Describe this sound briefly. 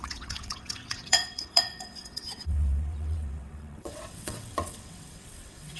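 Metal spoon clinking and scraping against a ceramic bowl while stirring sauce, in two spells of quick taps.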